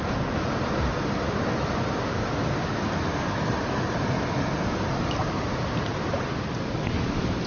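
Creek water rushing steadily over rocks, an even hiss with a couple of faint ticks near the end.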